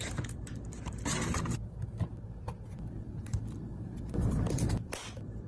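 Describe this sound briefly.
Clear plastic fridge bins and lidded food containers being handled and set down, with many clicks and knocks, and a few short spells of tap water running into a sink.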